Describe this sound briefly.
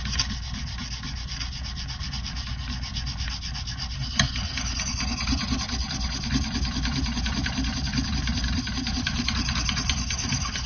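A sharpening hone on a KME guided rod sharpener is stroked quickly back and forth along the blade of a Benchmade Mini Barrage folding knife, making a continuous rasping rub.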